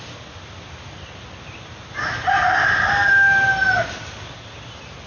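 A rooster crowing once: a single call of about two seconds near the middle, choppy at first, then a long held note that drops off at the end.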